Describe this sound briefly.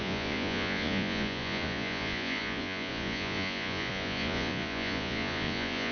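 Sulzer 12LDA28 12-cylinder diesel engine of a Romanian LDE diesel-electric locomotive running as the train travels, heard from the train together with the wheels clattering over rail joints and points and a steady rush of air.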